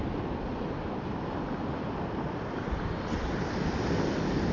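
Ocean surf washing up the beach, with wind buffeting the microphone as a steady low rumble.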